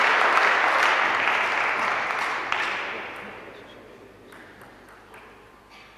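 Spectators applauding a table tennis point, the clapping dying away over about four seconds. Near the end come a few faint light taps, a celluloid table tennis ball bounced as the server gets ready.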